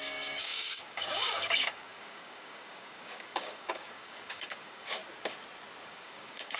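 Pen plotter running: stepper motors with a steady whine and rapid, evenly spaced clicks as the pen servo steps, stopping about a second in after a short whirring move. A few separate clicks follow in the quiet, and the rhythmic clicking and whine start again near the end.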